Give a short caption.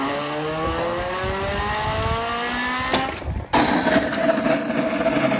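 Motor revving up.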